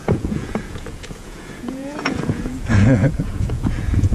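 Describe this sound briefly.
Hands and boots knocking and scraping on rock during a scramble, a run of sharp clicks and knocks.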